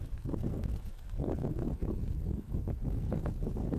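Wind buffeting the camera microphone: a loud, uneven low rumble that gusts up and down, briefly easing near the end.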